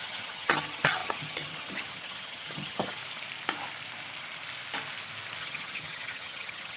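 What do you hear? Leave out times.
Chicken pieces frying in hot oil in a metal wok, a steady sizzle, while a metal spatula stirs them, scraping and clacking against the wok.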